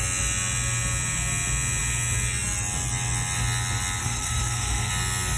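Bronc V10 Hummingbird rotary tattoo machine, its Swiss motor running a 17 round mag needle cartridge at 7.5 volts on a wireless power supply: a steady, even electric buzzing hum. It runs smoothly, with no sign of trouble.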